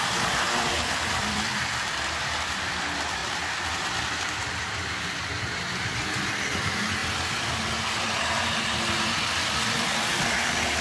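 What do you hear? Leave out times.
Lionel Santa Fe 2333 F3 model train locomotive running around its track loop, a steady noise from its electric motor and wheels on the rails.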